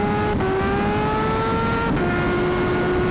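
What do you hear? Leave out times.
Kawasaki Ninja H2's supercharged inline-four engine pulling under throttle, its note climbing steadily.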